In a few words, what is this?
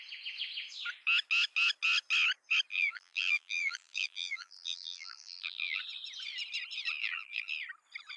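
lapwing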